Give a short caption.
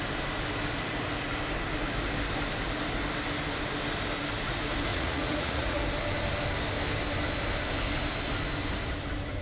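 Gulfstream III business jet's twin Rolls-Royce Spey turbofans running as the jet taxis: a steady loud rush of engine noise with a high, even whine over it.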